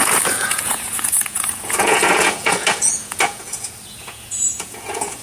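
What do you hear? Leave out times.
Instant-light charcoal briquettes poured from a paper bag into a small portable kettle grill: the bag rustles and the briquettes clatter and knock against each other and the metal bowl, thinning to a few scattered clicks as they are piled by hand.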